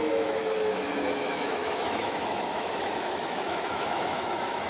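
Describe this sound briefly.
Škoda class 163 electric locomotive passing close at speed.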